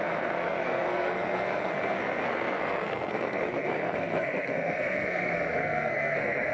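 A Toyota Corolla Levin race car's four-cylinder engine running hard at racing revs, over road and wind noise. The revs ease off about halfway through and pick up again near the end.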